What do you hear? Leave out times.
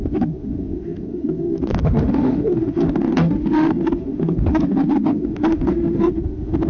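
Muffled underwater noise picked up by a camera held under water: a loud, continuous low rumble of moving water, with many irregular sharp clicks and knocks.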